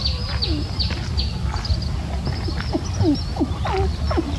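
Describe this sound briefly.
Birds chirping rapidly and repeatedly outdoors, with a few short low calls mixed in, over a steady low rumble.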